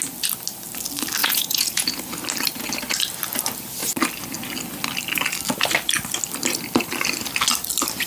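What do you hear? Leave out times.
Close-miked eating sounds: a mouthful of rice in green tea with salted pollock roe being chewed and swallowed, with many small clicks of utensils against the bowl.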